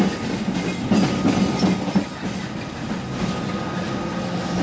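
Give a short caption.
Tatra-Yug K1M8 articulated tram running along the track, heard from inside the passenger saloon: a steady rumble of wheels and running gear with scattered knocks over rail joints.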